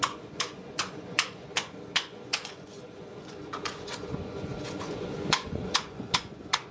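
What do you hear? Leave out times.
Blacksmith's hammer striking a hot sheet-metal disc, dishing it over a round form on the anvil to shape a frying pan.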